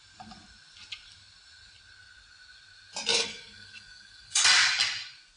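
Utensil noises in a frying pan: a few light knocks, then a clatter about three seconds in. The loudest sound is a sharp metallic clatter with a short ring about four and a half seconds in, as the stainless steel Magic Cooker lid is set onto the pan.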